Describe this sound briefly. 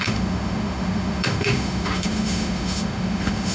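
Screwdriver and screws clicking and clinking against the steel slide rails of a Wincor Nixdorf ATM chassis as the fixing screws are taken out: scattered sharp metallic clicks, a few close together, over a steady low hum.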